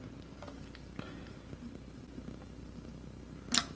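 A metal can of Goof Off remover being handled and its cap worked open: a few faint small clicks, then one sharp click near the end.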